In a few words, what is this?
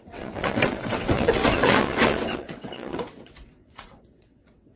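paper bag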